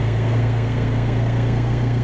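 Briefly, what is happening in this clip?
Yamaha Bear Tracker 250 quad's single-cylinder four-stroke engine running under way on a gravel track. Its engine note steps up and down several times.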